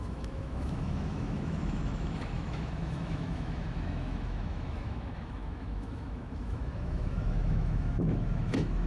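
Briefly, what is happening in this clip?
Nissan NV200 van's doors being worked.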